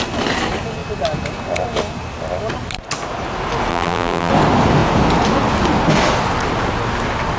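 Indistinct chatter of people talking outdoors, then a rushing noise with a single sharp click about five and a half seconds in.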